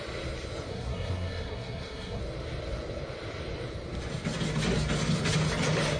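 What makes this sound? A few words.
hammer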